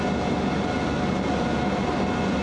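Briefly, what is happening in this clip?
Machinery of a horizontal powder-coating line running: a steady rumbling noise with several constant whining tones held through it.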